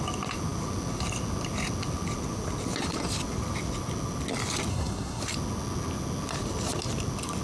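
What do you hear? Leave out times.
Small plastic clicks, taps and rattles from handling a mobile phone charger's plastic case and circuit board as they are fitted and pressed together.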